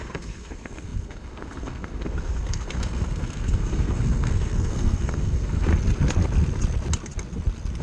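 Hardtail mountain bike descending a rocky trail at speed, heard close up from the handlebars: tyres rumbling and crunching over rock, with the chain and frame clattering in quick irregular knocks. A heavy wind rumble on the microphone runs under it all, dipping for about two seconds early on.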